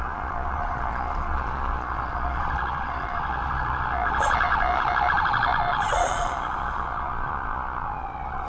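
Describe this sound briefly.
Police car sirens wailing steadily, with a low rumble underneath.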